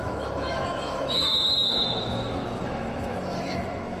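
Referee's whistle blown once, a single steady high-pitched blast about a second long starting a little over a second in, restarting the wrestling after a break. Arena crowd chatter runs underneath.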